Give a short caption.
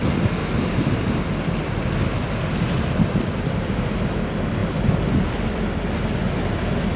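Steady low rumble from a passing container ship mixed with wind on the microphone, with a few faint clicks.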